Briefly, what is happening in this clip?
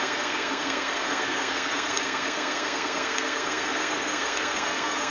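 TIG welding arc running steadily as a steel patch is welded onto a motorcycle petrol tank, filler rod fed by hand.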